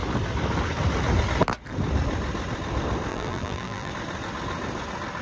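Strong wind buffeting the phone's microphone, a rough rumbling noise that rises and falls in gusts. There is a sharp click with a brief dropout about one and a half seconds in.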